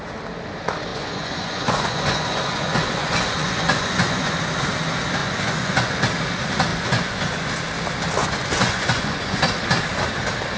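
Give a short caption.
Voith Maxima diesel locomotive 264 002-7 hauling a train of ballast wagons, its diesel engine running steadily under load as it approaches, with wheels clacking over rail joints.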